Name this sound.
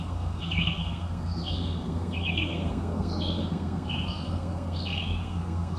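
bird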